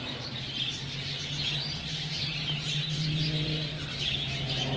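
Dense, continuous chirping of many caged small birds (lovebirds, cockatiels, canaries) over a steady low hum.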